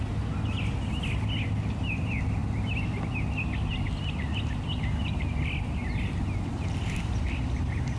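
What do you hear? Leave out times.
Many small birds chirping continuously in quick, overlapping calls, over a steady low hum, with a few brief rushes of noise.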